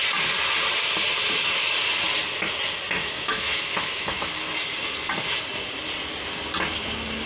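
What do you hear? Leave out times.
Meat, onion and tomato frying in oil in a stainless steel pressure-cooker pot.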